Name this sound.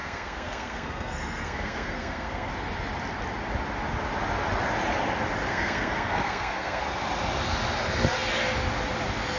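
tram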